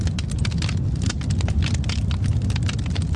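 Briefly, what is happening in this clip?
A large burning pyre crackling: dense, irregular snaps and crackles over a steady low rumble.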